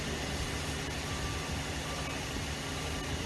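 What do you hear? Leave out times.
Fire truck's engine running steadily, driving the pump that feeds the aerial ladder's water stream, as a low hum under a constant hiss.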